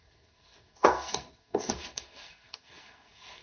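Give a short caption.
Handling sounds of clay hand-building work on a table: a quick run of knocks, taps and short scrapes.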